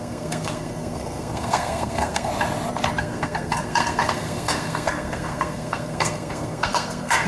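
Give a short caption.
Hand screwdriver driving machine screws into the threaded holes of a metal display-rack base: irregular clicking and scraping of the tool on the screws, in runs with short pauses.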